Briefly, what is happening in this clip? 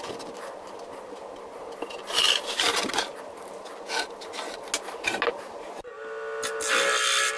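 Scattered knocks of wooden pieces being handled and set down.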